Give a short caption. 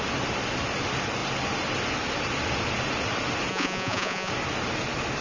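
Heavy rain pouring down, a dense steady hiss.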